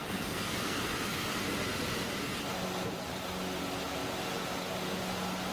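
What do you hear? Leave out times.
Indistinct voices over a constant, engine-like machine hum, steady and loud throughout.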